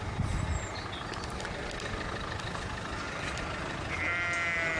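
A sheep bleats once, a single wavering call of about a second near the end, over a steady low rumble.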